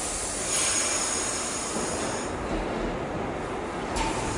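New York City IRT subway train (R62-family cars) rolling through the station with its wheels squealing on the rails. A high squeal rises just under a second in and fades about two and a half seconds in, and a shorter squeal comes near the end, over the steady rolling noise of the cars.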